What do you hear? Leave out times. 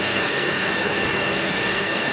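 Right-angle drill spinning a sanding pad against an ash twig pot turning on the lathe.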